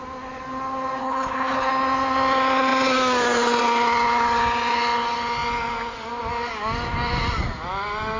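The 34cc two-stroke engine of a 1/5-scale FG Modellsport car revs up under throttle and then holds a steady high pitch instead of climbing further. Its pitch dips twice near the end and rises again. The engine gives no more power past half throttle, which the owner cannot explain.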